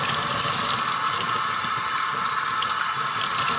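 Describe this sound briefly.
Water running steadily from a utility-sink faucet onto a foam dirt-bike air filter held under the stream, rinsing out the detergent and dirt.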